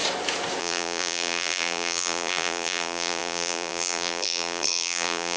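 Fork stirring and mashing a moist mix of canned salmon, egg, onion and breadcrumbs in a plate: soft, uneven scraping strokes, with one sharp clink of the fork against the plate about four and a half seconds in.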